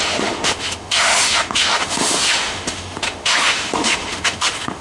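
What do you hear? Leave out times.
Tennis being played: sharp pops of the ball off rackets and court, mixed with footsteps and shoes scuffing and sliding on the court.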